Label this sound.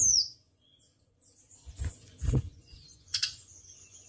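flycatcher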